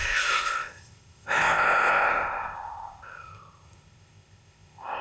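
A man sighing heavily: a soft breath in, then a long exhale about one and a half seconds in that fades away, and another breath near the end.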